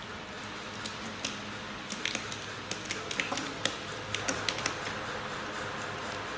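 Close handling noise: a run of small, irregular crisp clicks and crackles, thickest from about a half to four and a half seconds in, over a faint steady hum.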